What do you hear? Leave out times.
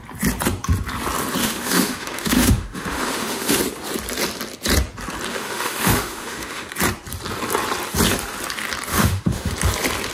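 Hands kneading, squeezing and stretching a thick mass of slime with clay mixed in, giving a dense, irregular stream of sticky squishes and crackles.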